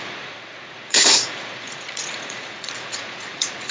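A clear plastic card stand set down hard on a tabletop: one sharp clack with a brief ringing tail about a second in. Faint light clicks of cards being handled follow.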